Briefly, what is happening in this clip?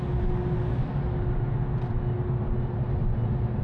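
Semi truck's diesel engine idling steadily.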